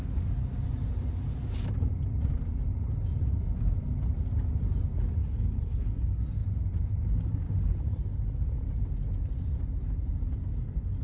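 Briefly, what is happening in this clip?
Car driving along a road, heard from inside the cabin: a steady low rumble of engine and tyre noise with a faint engine hum above it.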